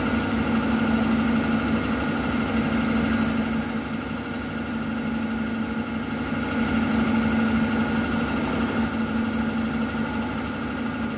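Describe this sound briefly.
CNC milling machine run as a lathe: its spindle hums steadily while a fixed turning tool cuts the spinning brass bar.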